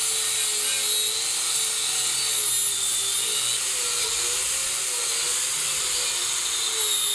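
Angle grinder with a knotted wire wheel brushing rust and grime off a Dana 60 axle housing. It gives a steady, loud whine whose pitch wavers up and down as the brush is pressed and moved over the metal.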